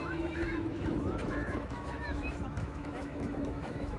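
Footsteps walking on stone paving, with indistinct voices in the background and a steady low hum.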